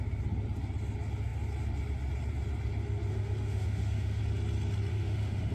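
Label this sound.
diesel locomotive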